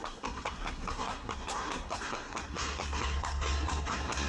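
A horse's hooves clip-clopping on a paved road, about five strikes a second, with a low rumble building in the second half.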